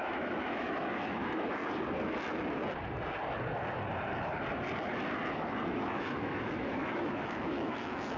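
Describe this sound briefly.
Loud, steady jet noise from a Mitsubishi F-2 fighter's General Electric F110 turbofan flying past with the afterburner lit.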